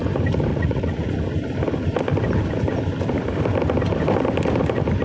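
A two-wheeler rolling downhill with the throttle closed: its engine runs low and steady under a constant rush of riding noise.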